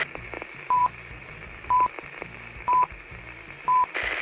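Countdown beeps: five short, identical high-pitched beeps one second apart, one for each number of a 5-to-1 countdown, over a faint low background. Near the end a burst of static hiss breaks in.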